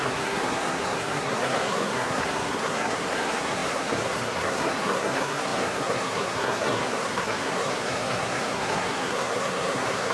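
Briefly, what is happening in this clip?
Running water of a stream, a steady, even rushing that does not change.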